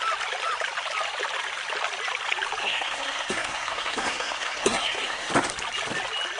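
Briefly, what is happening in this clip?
Trickling, flowing water of a stream, a steady hiss.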